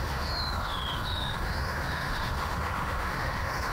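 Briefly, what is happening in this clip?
Continuous songbird chirping and trilling over the steady hiss of a Boeing 737's jet engines at taxi power.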